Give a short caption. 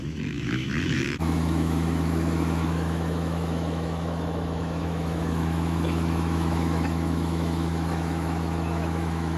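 Dirt bike engines.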